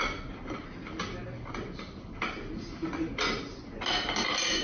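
Metal wing nuts being unscrewed from the threaded rods of an anesthesia machine's absorber lid: a string of light metallic clicks and scrapes, loudest about four seconds in.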